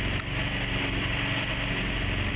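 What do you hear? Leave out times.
Bawad mud-motor (surface-drive outboard) engine running steadily at a constant speed, with no change in pitch.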